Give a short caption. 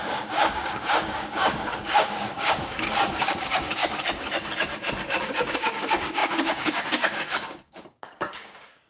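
Hand saw cutting through a block of timber clamped in a vise, in steady back-and-forth strokes.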